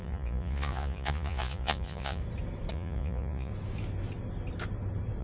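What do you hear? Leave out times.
Steady low engine and road rumble heard inside a moving vehicle's cabin.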